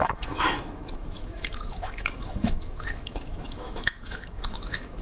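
Close-miked chewing of crunchy frozen basil-seed ice, a quick irregular run of small crunches and clicks.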